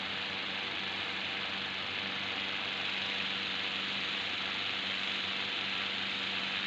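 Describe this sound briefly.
Steady machine hum with a constant hiss over it, running without change.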